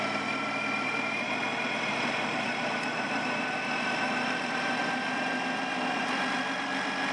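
Honda ST1300 Pan European's V4 engine running steadily at cruising speed, mixed with wind and road noise. Its whine edges slowly up in pitch.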